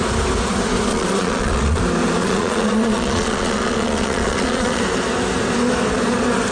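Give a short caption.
Honey bees buzzing in a steady, many-voiced hum at a crowded hive entrance, with heavy foraging traffic of bees flying in loaded with pollen.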